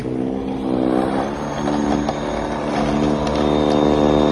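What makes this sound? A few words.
snowblower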